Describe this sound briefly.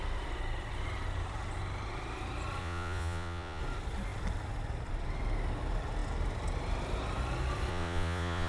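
Honda Fan 160 motorcycle's single-cylinder engine running under way.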